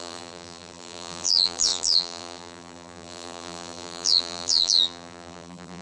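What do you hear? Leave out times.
Caged white-eye (pleci) calling.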